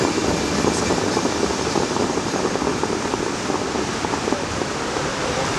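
Fountain water jets crashing back into the lake: a steady rushing, splashing noise as the spray dies down.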